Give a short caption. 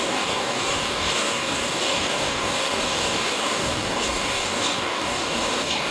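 Steady jet turbine whine and hiss at a parked Boeing KC-46 Pegasus tanker, one constant tone over a rushing noise.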